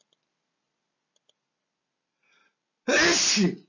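A person sneezing once, loudly, about three seconds in; the sneeze lasts under a second.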